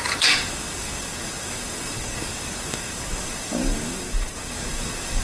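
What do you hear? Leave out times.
A hex key used to set a stop on a milling machine table.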